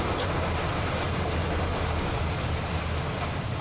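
Steady rain on a moving car over a low, even rumble of tyres on the wet road.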